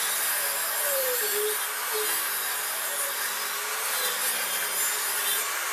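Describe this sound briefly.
Table saw ripping a wooden window-sill board as it is fed slowly along the fence.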